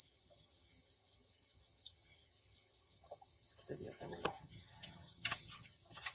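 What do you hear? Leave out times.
Steady, high-pitched insect chorus droning without a break. Over it come scattered low rustles and faint knocks.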